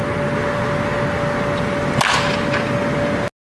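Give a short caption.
Baseball bat striking pitched balls in batting practice.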